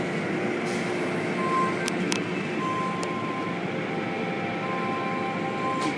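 Automatic car wash heard from inside the car: a steady rush of water spray and machinery on the body and windshield, with a few sharp ticks.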